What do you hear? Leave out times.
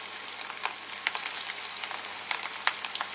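Batter-coated vegetable fritters deep-frying in hot oil in a steel kadai: a steady, dense sizzle full of small crackles and pops.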